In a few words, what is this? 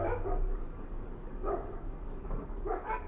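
dog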